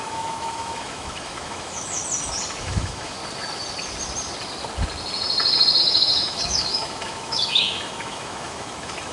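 Small wild birds singing over steady outdoor background noise: quick runs of high, falling notes twice and a fast high trill in the middle, with a few short low thumps.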